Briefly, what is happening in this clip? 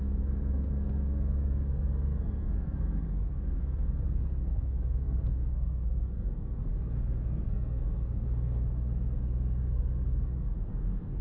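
Suzuki Swift's small petrol engine, heard from inside the cabin while driving.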